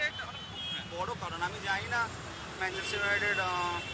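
A man's voice talking over the steady rumble of road traffic on a city street.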